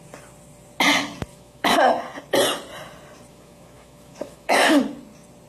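A person's short, cough-like vocal bursts, five in all: sudden breathy sounds, some with a brief sliding pitch, coming irregularly about a second apart.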